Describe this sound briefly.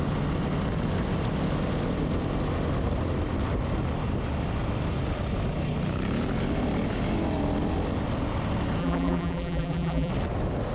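A vehicle engine running while driving, under steady road and wind noise.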